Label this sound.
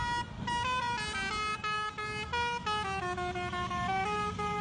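truck horn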